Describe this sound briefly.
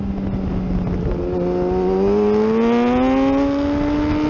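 Racing superbike's engine at high revs, heard close up from the bike itself, with wind rush. The engine note falls and rises with throttle and gear changes.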